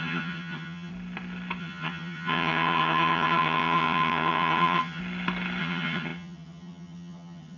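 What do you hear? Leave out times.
Shortwave static and hiss from a 1939 Fada Model 169 tube radio being tuned across its top band, over a low steady hum.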